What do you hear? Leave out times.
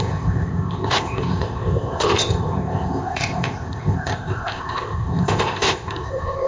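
Vintage Singer hand-crank sewing machine being turned by its crank, its mechanism giving irregular clicks and knocks.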